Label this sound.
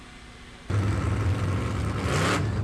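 boat engine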